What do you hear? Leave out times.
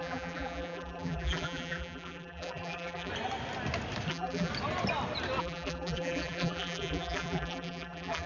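A badminton rally: sharp clicks of rackets striking the shuttlecock and footfalls thudding on the wooden court floor, in a large echoing sports hall.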